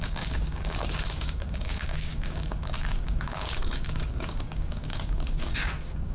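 Foil wrapper of a trading-card pack crinkling and crackling as it is torn open and handled. It stops about six seconds in.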